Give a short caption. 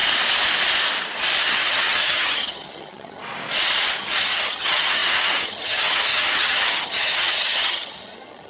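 Many hand-held wooden matracas (ratchet rattles) played together by procession members.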